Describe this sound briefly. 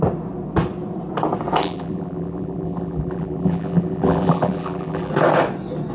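Kitchen clatter as a glass blender jar and other things are handled and set down on the counter: a string of knocks and clunks.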